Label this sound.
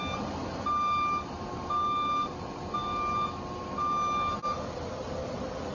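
backup alarm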